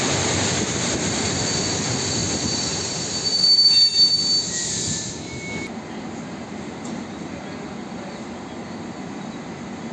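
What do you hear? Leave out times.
EP07 electric locomotive and its intercity coaches rolling into a station.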